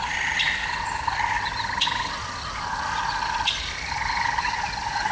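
Eastern gray tree frogs calling: repeated pulsed trills, each half a second to a second long, overlapping like a small chorus, with a few short sharp chirps over the top.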